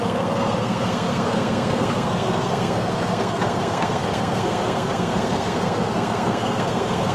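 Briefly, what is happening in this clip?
Northwest 80D crane's engine running steadily while it holds a suspended load, with a few light ticks over it.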